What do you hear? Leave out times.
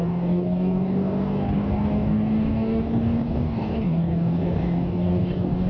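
Race car engine heard from the open cockpit under throttle.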